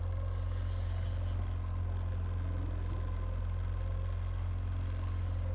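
Boat's outboard motor running steadily while trolling, a low, even drone.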